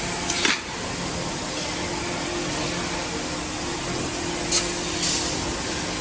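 Steady running noise and hum of a CNC metal spinning machine for cookware, with a sharp clack about half a second in.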